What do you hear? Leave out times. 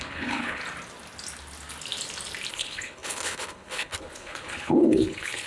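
Water from a watering can trickling and pattering faintly onto a potted plant's gritty soil mix, uneven throughout.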